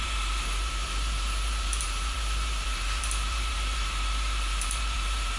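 Computer mouse clicking: four sharp clicks or quick pairs of clicks, a second or two apart, over a steady background hiss.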